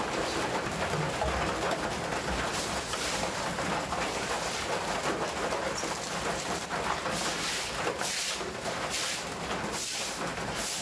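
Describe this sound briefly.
Floor of a concrete pig pen being scrubbed.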